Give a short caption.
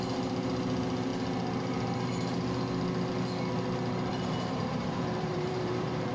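Sawdust grinding plant running: an impact pulveriser and its blower and conveyors make a loud, steady machine drone, a hum of several steady tones over a dense hiss, without a break.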